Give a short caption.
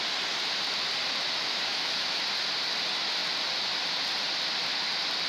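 Heavy rain falling steadily, a dense, even hiss of downpour on the ground and puddles.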